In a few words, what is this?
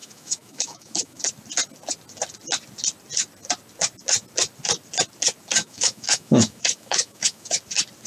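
trading cards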